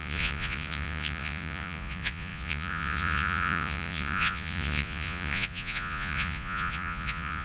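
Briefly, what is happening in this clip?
Royal Enfield Thunderbird 350's single-cylinder engine running at cruising speed, with tyre hiss on a wet road.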